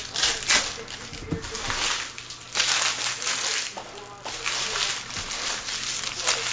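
Crinkling of a foil trading-card pack wrapper and cards being handled, in several spells of rustling with short gaps between them.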